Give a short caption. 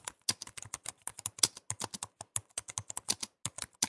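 Typing on a computer keyboard: a fast, steady stream of keystroke clicks, broken by a few short pauses.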